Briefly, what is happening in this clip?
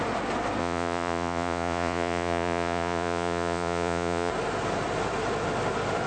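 Grain pouring from a trailer chute into a running grain auger's hopper: a steady, dense rush of falling grain with the auger's mechanical rattle and a few faint steady tones.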